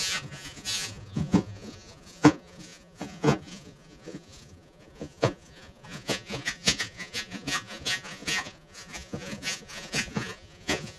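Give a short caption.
Metal bench plane shaving pine boards by hand.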